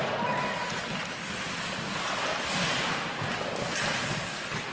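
Ice hockey rink noise during play: skates scraping and carving on the ice, a steady hiss that swells about halfway through.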